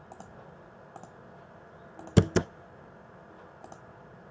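Computer mouse button clicked twice, two sharp clicks about a fifth of a second apart, over faint room tone.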